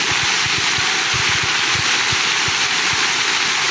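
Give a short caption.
A large congregation applauding.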